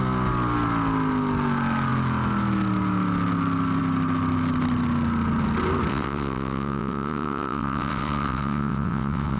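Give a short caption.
Race car engine on a road course, running hard the whole time. Its pitch climbs under acceleration and falls back again about half a dozen times, with quick dips at gear changes, the way a lap of corners and straights sounds.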